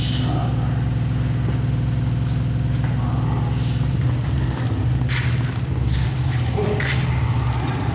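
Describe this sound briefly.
A steady low rumble or hum, with faint voices of people talking in the background.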